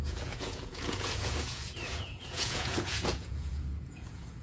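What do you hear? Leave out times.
Paper cement sack rustling and crinkling as it is lifted and tipped out onto sand in a wheelbarrow.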